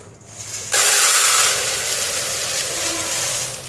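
Dry split lentils (yellow arhar and red masoor dal) being poured from a steel plate into a plastic storage jar. The grains make a rushing hiss that starts suddenly about a second in, is loudest at first, then runs evenly and stops just before the end.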